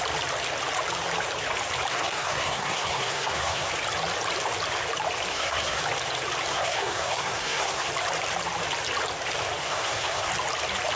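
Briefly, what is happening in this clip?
Steady flowing water with many small sharp ticks in it, unbroken and even in level.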